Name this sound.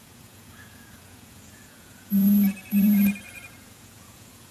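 animal cry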